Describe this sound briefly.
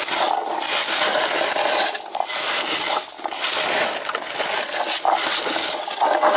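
A plastic berry-picking scoop raked through low cranberry bushes: dense scraping and rustling of leaves and twigs against its comb, with berries rattling into the scoop. Brief pauses between strokes.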